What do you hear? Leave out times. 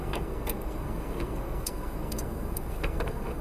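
Wire mesh clicking and rattling as it is worked and crimped into place with pliers: irregular light ticks, a few louder, over a steady low hum.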